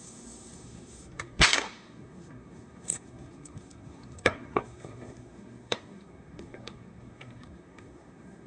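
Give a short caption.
Handling noise from weaving paracord through a collar with a metal buckle and fid: scattered small clicks and taps over a steady low hum.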